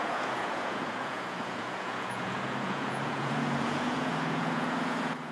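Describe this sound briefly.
Road traffic noise.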